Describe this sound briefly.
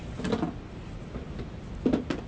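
Knocks and clatters of objects being shifted about in a storage box while rummaging for cooking utensils, in three short bunches, the last the loudest.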